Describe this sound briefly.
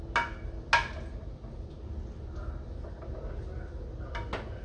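A black slotted spoon knocking against a glass baking dish while vegetables are stirred in it.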